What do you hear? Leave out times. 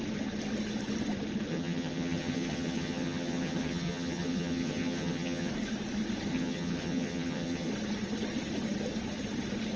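Steady, unchanging background noise with a low hum underneath; no distinct paper-folding sounds stand out.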